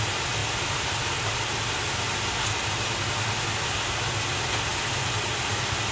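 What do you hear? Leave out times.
Yakisoba noodles and vegetables sizzling in a wok as they are stir-fried with a spatula, over a steady low fan hum. A couple of light spatula taps against the pan.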